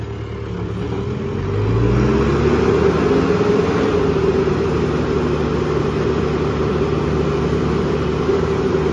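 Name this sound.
telehandler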